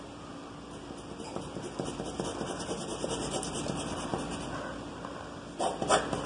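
Pencil lead scratching across paper in quick, repeated hatching strokes as shading is built up. It is faint, with a few louder scratches near the end.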